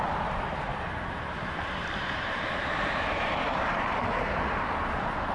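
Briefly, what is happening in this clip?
Road traffic on a busy street.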